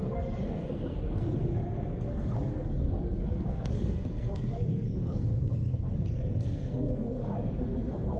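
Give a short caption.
Badminton rackets striking a shuttlecock in several sharp hits, over the steady echoing din and voices of a busy sports hall full of courts in play.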